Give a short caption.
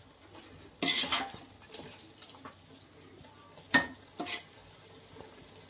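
Metal ladle stirring and scraping thick chicken masala against the sides of a large metal pot, in groups of strokes with short pauses between. The masala is being sautéed until the oil separates.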